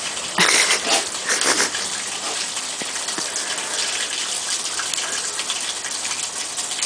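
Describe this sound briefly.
Golden retriever digging and pawing in a muddy puddle: wet splashes and squelches of mud and water.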